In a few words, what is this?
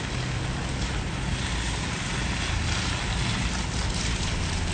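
rain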